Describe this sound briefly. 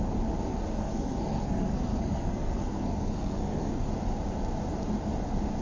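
Car driving: a steady low rumble of road and engine noise with no sudden events.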